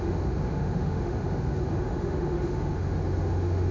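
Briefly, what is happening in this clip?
Steady propeller drone inside the cabin of a De Havilland Dash 8 Q400 turboprop in flight: a deep, even hum from its Pratt & Whitney PW150A engines and six-bladed propellers, with rushing airflow noise over it.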